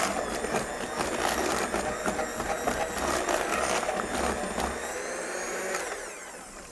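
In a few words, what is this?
hand mixer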